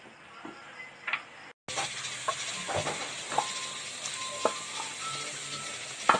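Wooden spatula stirring and scraping stir-fried noodles in a hot frying pan, with clicks and knocks against the pan over a steady sizzle. The sound drops out for an instant about one and a half seconds in, and the sizzle is stronger after that.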